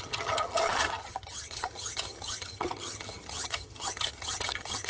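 Plastic toy-blaster parts being handled and fitted together by hand: a sharp click about a second in, then scattered lighter clicks with rubbing and scraping.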